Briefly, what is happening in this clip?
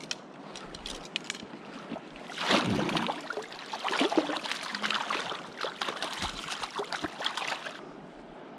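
River flowing steadily, with a few light clicks.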